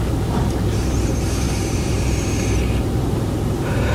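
A long draw on a vape pod pen: a soft airy hiss with a faint thin whistle, from about a second in until around the three-second mark, over a steady low hum inside the car.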